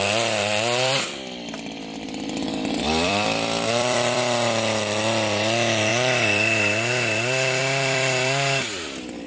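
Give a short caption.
Petrol pole saw (long-reach pruning chainsaw) with a small gasoline engine and chain bar, cutting branches.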